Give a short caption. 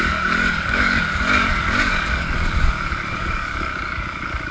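Engine of a 2015 Honda CRF 250 motocross bike, a four-stroke single, running as it is ridden around a dirt track. Its pitch rises and falls with the throttle.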